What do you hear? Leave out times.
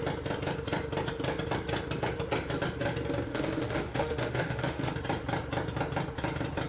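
Parsun 25 two-stroke outboard engine running steadily with its gearcase removed and cooling water fed in from a hose. Run this way it no longer overheats, which most likely puts the earlier overheating down to a weak water pump in the gearcase.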